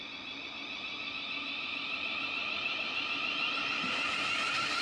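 Thameslink Class 700 electric multiple unit approaching, its traction equipment giving a whine of several steady high tones that grows steadily louder as it nears.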